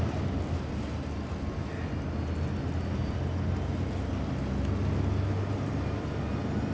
Soundscapes > Urban
Getting off the Bus and into the City(ST)
Recorded with Zoom H6studio XY built-in microphones.